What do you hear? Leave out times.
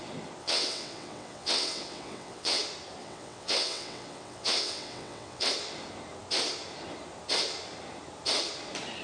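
Kapalabhati breathing.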